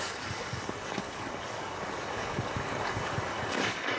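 Burning fuse of a single-shot firework shell in a ground tube, with a steady hiss, then one sharp bang near the end as the lift charge fires the shell out of the tube.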